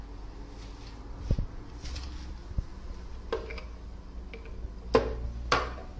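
Handling noise: a few sharp clicks and light knocks from a hand working a breadboard circuit, the loudest two about half a second apart near the end, over a steady low hum.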